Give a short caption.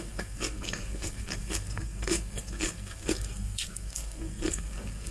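Close-miked mouth sounds of a person eating chow mein noodles with vegetables.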